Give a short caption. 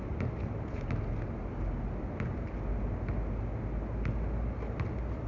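A basketball bouncing on an outdoor hard court: short, sharp knocks at uneven spacing, about a dozen in all, over a steady low rumble of background noise.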